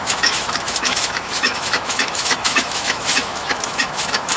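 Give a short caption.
A steady engine hum and mechanical clicking while a tipped-over mini tractor is dragged upright and out of the mud.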